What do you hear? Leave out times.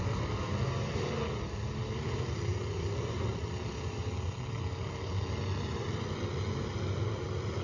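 Many demolition derby cars' engines running at once, a loud, continuous din whose revs rise and fall as the cars accelerate and ram each other.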